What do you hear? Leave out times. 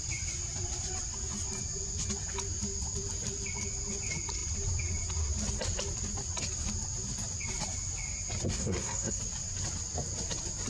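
Tropical forest ambience.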